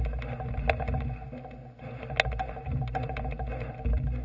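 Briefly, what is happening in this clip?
Low rumble of handling and air on a camera fixed to a galvanised steel roof truss as it is carried, with irregular sharp metallic clicks and knocks from the truss.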